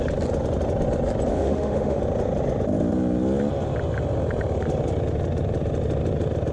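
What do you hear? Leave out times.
Off-road motorcycle engine heard from the rider's helmet camera while riding a rough, rocky trail. The revs repeatedly rise and fall as the throttle opens and closes, with a few brief lulls when it is shut off.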